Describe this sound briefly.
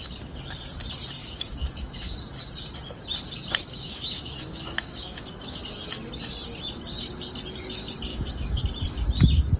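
Small birds chirping steadily in the background.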